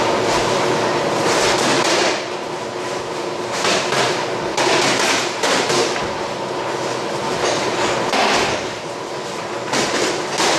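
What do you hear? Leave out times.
Boxing gloves landing punches in sparring: a dozen or so irregular sharp smacks, some in quick pairs and flurries, echoing briefly in the gym.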